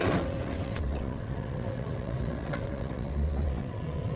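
Excavator engine and hydraulics running steadily, with a constant whine over a low rumble. There is a short loud metallic screech right at the start.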